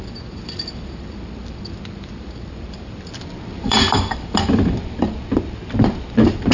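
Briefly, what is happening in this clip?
Steel automatic-transmission clutch parts clinking and knocking against each other and the metal workbench as they are handled and fitted by hand.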